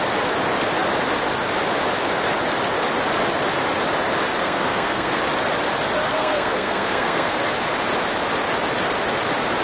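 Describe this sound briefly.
Hail and heavy rain pelting the plastic roofs of greenhouses, a steady, dense hiss that never lets up.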